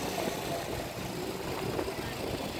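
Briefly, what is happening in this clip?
Steady traffic noise of motorcycle and car engines, heard from a moving vehicle.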